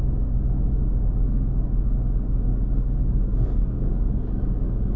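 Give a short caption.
Nishitetsu 600 series two-car electric train passing over a level crossing, heard from inside a waiting car.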